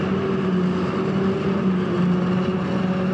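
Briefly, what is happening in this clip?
Claas Jaguar 870 self-propelled forage harvester running under load as it chops maize and blows it into a trailer, with a John Deere tractor running alongside: a steady, loud mechanical drone.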